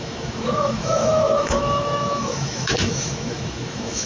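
Computer keyboard keys clicking faintly at the boot menu: a single click about halfway through, then a quick double click near the end, which is the loudest sound. A faint held tone sounds in the background in the middle.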